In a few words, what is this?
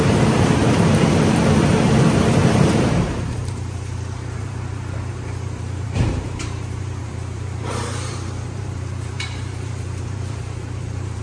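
shop ambience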